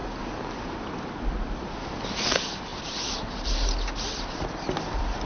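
Rustling and scuffing as an angler handles his rod and tackle, with a run of hissing scrapes through the middle and a few dull low bumps.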